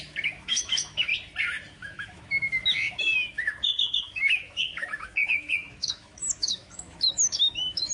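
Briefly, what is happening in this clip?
Chestnut-capped thrush singing a long, fast, varied run of chirps, whistles and harsher notes, phrase after phrase with only short pauses.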